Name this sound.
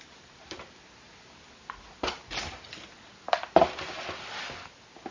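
paper wrapping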